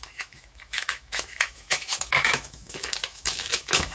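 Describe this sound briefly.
Folded paper instruction leaflet rustling and crinkling as it is unfolded and handled, in irregular spells with sharp crackles and brief pauses.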